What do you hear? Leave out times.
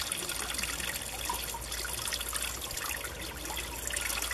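Mountain valley stream flowing steadily, its water trickling and splashing without a break.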